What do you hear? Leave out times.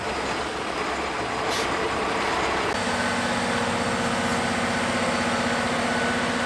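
Heavy off-road trial trucks' diesel engines running under load, their pitch rising and falling as they work through mud and up a steep bank.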